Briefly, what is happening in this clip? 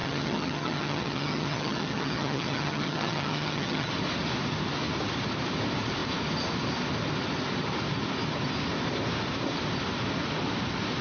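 Indian Railways' Super Vasuki long-haul freight train running through a station, its wagons rolling past close by in a steady, unbroken noise of steel wheels on rail.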